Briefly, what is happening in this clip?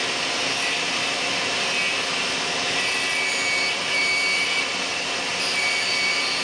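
Miyano ANX-42SYY CNC multi-axis lathe machining a brass part: spindle and live milling tool running with a steady cutting hiss and several held whining tones.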